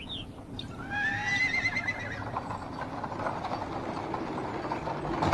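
A few quick falling bird chirps, then a horse whinnying about half a second in, followed by a steady clip-clop of hooves that grows louder near the end.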